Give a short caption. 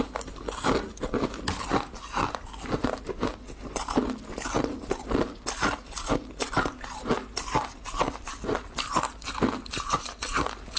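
Refrozen freezer frost being bitten and chewed: a dense, rapid run of crisp crunches.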